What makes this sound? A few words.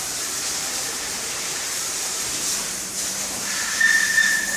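compressed air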